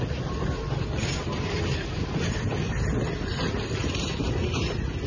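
Railroad passenger cars and a caboose rolling past, their wheels making a steady rumble on the rails.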